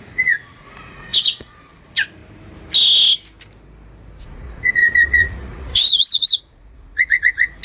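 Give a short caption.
Asian pied starling (jalak suren) calling: a run of loud, short whistles and quick warbled notes, with scattered clicks between them.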